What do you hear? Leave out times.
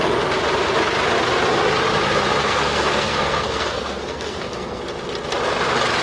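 Bruks 1006 ST truck-mounted wood chipper, driven by its own 720 hp engine, running hard while chipping logging residue. The pitch and loudness sag and recover a few times.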